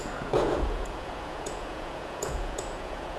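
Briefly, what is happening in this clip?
Computer mouse clicking.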